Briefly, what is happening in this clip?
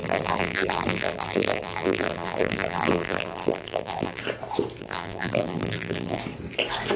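A pit bull eating raw food close to the microphone: a dense run of wet chewing, smacking and licking sounds.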